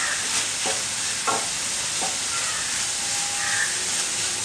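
A spatula stirring carrot and coconut stir-fry in a non-stick pan, the food sizzling softly, with a few short scrapes and taps of the spatula against the pan in the first half.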